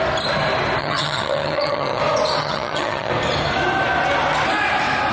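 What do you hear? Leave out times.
Sounds of a basketball game in a gym: a basketball bouncing on the hardwood court and sneakers squeaking, with players' and spectators' voices throughout.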